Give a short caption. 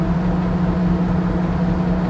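Steady drone of a cargo ship's engines and machinery while under way: a constant low hum with one strong steady tone.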